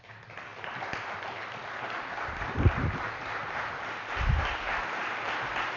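Audience applauding, building up about half a second in and then continuing steadily, with two dull thumps about two and a half and four and a half seconds in.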